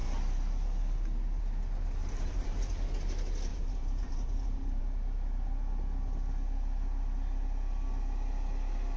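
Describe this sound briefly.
LiuGong single-drum road roller's diesel engine running as the machine drives over a dirt roadbed, a loud, deep, steady drone.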